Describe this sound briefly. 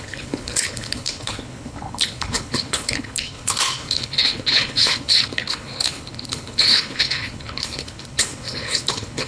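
Close-up eating sounds of cooked snow crab legs: irregular sharp cracks and snaps of the shell being broken, with wet chewing of the crab meat in between.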